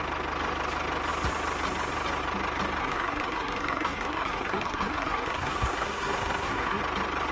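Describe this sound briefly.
A motor running steadily, engine-like with a low chugging rumble and a constant whine.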